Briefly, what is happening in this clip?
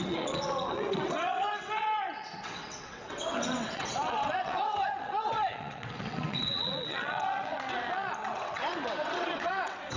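Indoor basketball game: a ball bouncing on a hardwood gym floor amid indistinct voices of players and onlookers, all echoing in the large hall.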